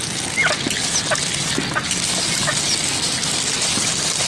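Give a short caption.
Eating sounds.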